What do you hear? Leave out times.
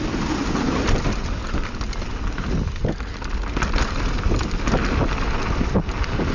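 Mountain bike riding down a dirt bike-park trail: steady rumble of wind and tyres over the ground, with scattered sharp clicks and rattles from the bike.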